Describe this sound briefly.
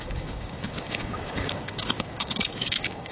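Scattered light clicks and scrapes of small metal parts being handled at a copper pipe stub.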